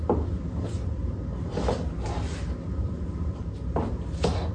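A handful of soft footfalls and shifting steps on a hardwood floor, over a steady low hum.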